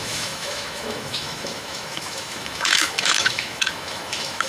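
A quick cluster of sharp mechanical clicks about three seconds in, then one more click: the action of a BSA Super10 pre-charged air rifle being cycled to load the next pellet after a shot.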